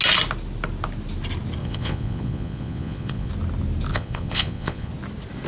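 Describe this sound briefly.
Small clicks and taps of tools and parts handled during a smartphone screen replacement.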